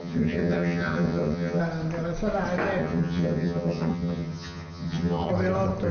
Offida AP, Italia - mach den mund weit auf apri bene la bocca convivio
food gallery-nutrirsi di arte cultura territorio
#foodgallery
31 May 2013, ~14:00